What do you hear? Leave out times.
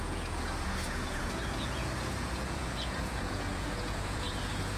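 Steady traffic rumble with a few short bird chirps scattered through.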